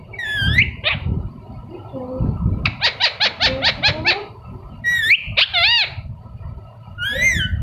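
Young parrot calling: a few short squawks that rise and fall, then a quick run of about ten short chirping notes, then more squawks, the last near the end.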